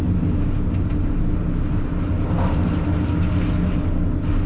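Diesel engine of a tracked earthmoving machine running steadily under load while spreading rock, with a scraping rattle a little past halfway through.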